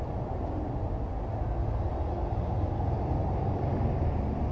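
Steady low rumble of outdoor background noise across the pitch, with no single clear event standing out.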